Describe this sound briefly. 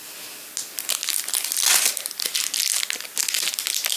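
Foil trading-card pack wrapper being crinkled and torn open by hand.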